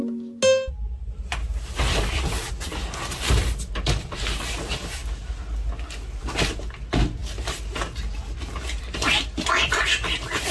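Handling noise from a plastic-taped cardboard parcel: scraping and rustling as it is turned over, with a few sharp knocks, the loudest about seven seconds in. Near the end comes the scrape of a box cutter working at the packing tape.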